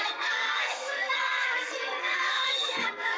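A group of children singing a Ganesh stotram together, loud and continuous, many voices in unison.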